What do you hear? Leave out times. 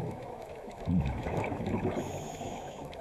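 Underwater sound through a camera housing.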